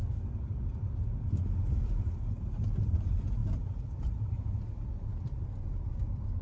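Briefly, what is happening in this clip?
Steady low rumble of a car driving slowly along a street, engine and tyre noise heard from inside the car, swelling a little now and then.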